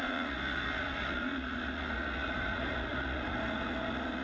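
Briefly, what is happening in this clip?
Race truck's engine heard from inside the cab at racing speed on an oval. It holds high revs with its pitch creeping up along each straight.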